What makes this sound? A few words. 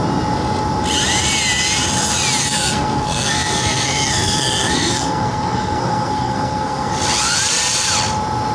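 RC loader motor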